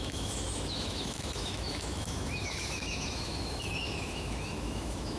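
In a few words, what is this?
bird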